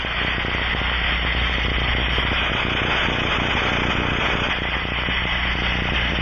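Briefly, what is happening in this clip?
Steady rushing hiss of a pressurized-air leak as heard through an Ultraprobe ultrasonic leak detector, the ultrasound shifted down into hearing range.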